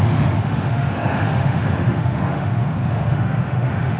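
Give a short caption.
Airbus A330-300 twin turbofan engines at takeoff power.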